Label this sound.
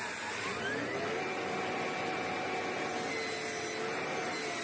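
bus drivetrain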